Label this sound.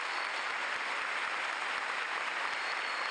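applause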